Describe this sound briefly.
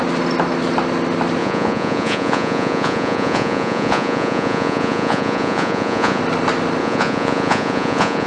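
Liebherr 924 wheeled excavator's diesel engine running steadily.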